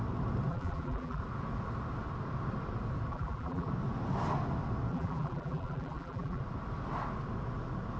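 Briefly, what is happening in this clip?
Steady tyre and engine noise of a car driving along a city street.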